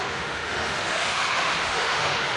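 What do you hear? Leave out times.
Ice hockey game ambience in an arena: a steady noisy wash of skates on the ice, sticks and players' and spectators' voices.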